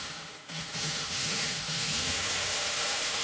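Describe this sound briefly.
Himoto RC rally car's brushless motor (9T, 4700kv) and 4WD drivetrain revved in place: a few short throttle blips.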